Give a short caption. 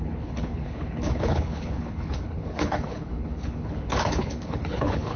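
A cardboard shipping box being handled and opened: scattered rustles, scrapes and clicks from the cardboard and its tape at irregular moments, over a steady low hum.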